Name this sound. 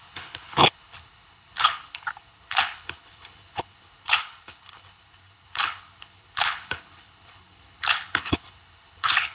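slime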